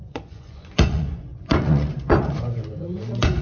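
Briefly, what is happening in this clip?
Butcher's cleaver chopping into a goat leg on a wooden chopping block.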